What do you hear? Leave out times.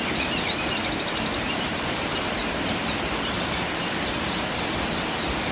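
Steady rush of falling water from a mountain waterfall.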